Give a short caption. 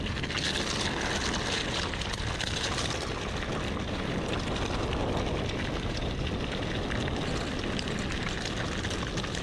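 Mountain-bike tyres rumbling over loose gravel on a fast descent, with wind rushing over the microphone, a steady loud noise with no breaks.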